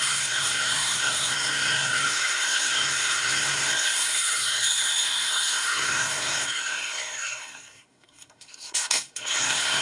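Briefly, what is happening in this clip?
Benchtop band saw running and cutting a thick oak board: a steady motor hum and blade whine with the rasp of the blade in the wood.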